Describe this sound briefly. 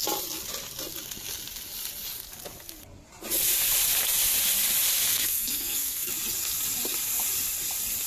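Pieces of snakehead fish sizzling as they fry in hot oil in a steel wok, with the steel spatula clicking and scraping against the pan as they are turned.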